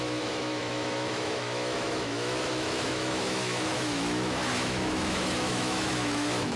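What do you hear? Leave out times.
Supercharged burnout cars' engines revving hard, with their pitch swinging up and down as the rear tyres spin in smoky burnouts.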